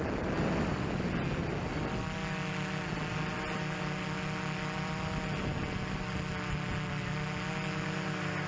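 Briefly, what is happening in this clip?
DJI Flamewheel F450 quadcopter's brushless motors and propellers droning, heard from a camera on the quadcopter itself.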